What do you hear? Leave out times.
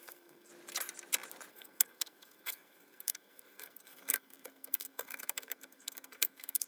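Irregular metal clicks and clinks of a Stanley Bailey bench plane being handled and put back together: the steel blade, cap iron, screwdriver and cast-iron body knocking against one another.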